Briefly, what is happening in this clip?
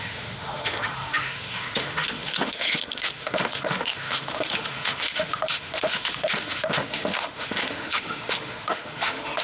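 Wooden pestle pounding vegetables and chilies in a clay mortar.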